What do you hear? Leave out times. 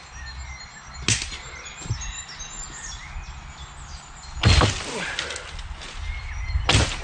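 Axe chopping branches off a felled tree.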